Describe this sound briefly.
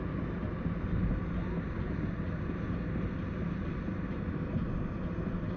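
Steady engine and road noise heard from inside a moving vehicle's cabin, a continuous low rumble and hum.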